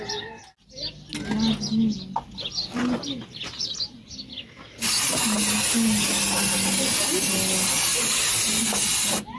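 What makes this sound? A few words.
spray paint can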